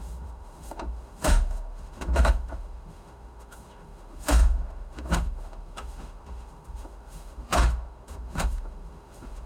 Sound effects > Objects / House appliances
COMPhono-Blue Snowball Microphone, CU Record Player, Crosley, Door, Open, Close Nicholas Judy TDC
A crosley record player door opening and closing.
Blue-brand, Blue-Snowball, close, door, foley, open, record-player